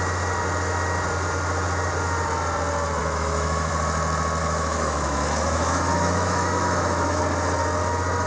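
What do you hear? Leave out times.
Farmall 560 tractor's six-cylinder propane engine idling steadily.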